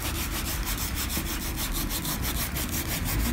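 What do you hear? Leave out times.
A small piece of loofah pinched around a leather edge and rubbed quickly back and forth to burnish it, pressing the edge fibres down.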